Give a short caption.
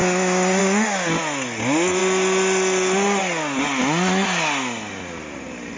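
Two-stroke chainsaw switching between idle and full throttle while cutting branches and trunks of felled trees: four spells of high revs, the third broken into several short rev-ups, each falling back to idle.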